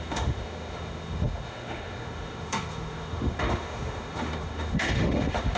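Knocks and clatter of a metal charge air cooler being handled and worked into its mounts: a few scattered sharp knocks, the loudest about four and a half seconds in, followed by a short scraping rattle.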